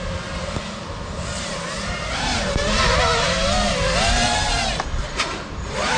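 FPV quadcopter's brushless motors and propellers whining, the pitch rising and falling with the throttle over a low rumble. There is a sharp click about two and a half seconds in.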